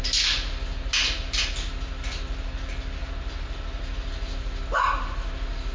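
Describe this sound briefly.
A dog barking in short, sharp bursts, several times, over a steady low hum.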